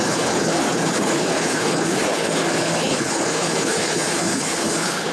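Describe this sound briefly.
R68 subway train moving past along the platform, a steady rumbling run of wheels and motors with a low hum that eases as it slows.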